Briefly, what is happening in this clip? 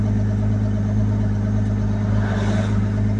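Road vehicle's engine running steadily while driving, heard from inside the cab as a constant low drone.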